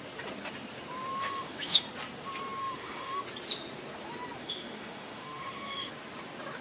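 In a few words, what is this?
animal calls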